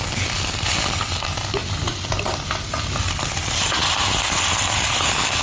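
Lamb shanks sizzling and spitting in hot oil in an enamelled casserole as they sear, with frequent short clicks of metal tongs against the meat and pot.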